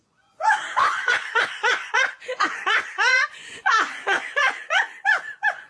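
A person laughing: a fast run of ha-ha bursts that slide up and down in pitch, starting about half a second in after a brief silence.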